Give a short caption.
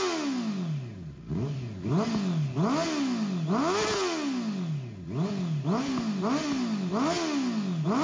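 A 2023 Honda CB650R's inline-four engine, breathing through an aftermarket full exhaust system with a black muffler, revved over and over in neutral.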